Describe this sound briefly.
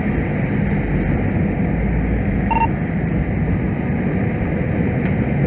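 A fire engine running, heard as a steady noise from inside its cab.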